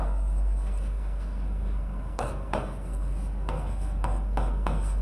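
Marker pen writing on a whiteboard. There is one faint stroke at the start, then from about halfway a run of roughly eight short strokes, all over a steady low hum.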